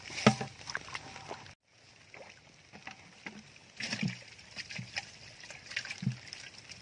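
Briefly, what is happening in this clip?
Small, irregular splashes and sloshes in a shallow, muddy trickle of water, with a few sharper splashes among them.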